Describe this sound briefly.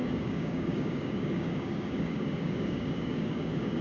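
Light rail car running along the track, heard from inside the car.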